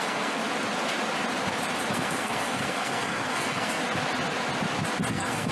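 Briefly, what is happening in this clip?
Steady room noise, an even fan-like hiss.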